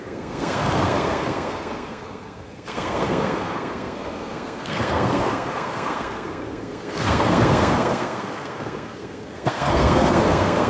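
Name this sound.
sea waves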